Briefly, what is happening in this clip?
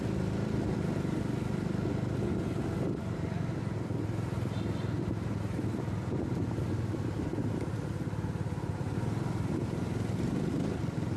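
Motorcycle engine running steadily while riding along a road, heard from the rider's seat with wind noise on the microphone.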